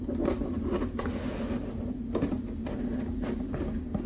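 Cardboard packaging being handled as an inner cardboard insert is slid out of its box: a sharp knock about half a second in, a short scraping slide of cardboard on cardboard around one and a half seconds in, then a few lighter taps. A steady low hum runs underneath.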